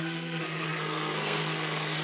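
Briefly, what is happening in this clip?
Supersport pulling tractor's diesel engine running flat out under full load while dragging a weight-transfer sled, loud and steady.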